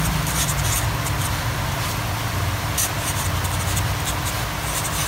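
Pen writing on paper: faint, scattered scratchy strokes over a low steady hum.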